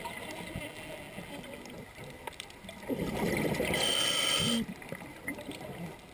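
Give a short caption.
A scuba diver breathing underwater through a regulator.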